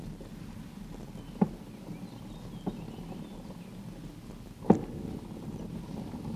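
Bicycle rolling over a rutted dirt track, a steady low rumble of tyres and wind on the bike-mounted camera, with sharp knocks as the bike jolts over bumps: one a little under one and a half seconds in, a fainter one about two and a half seconds in, and the loudest about four and a half seconds in.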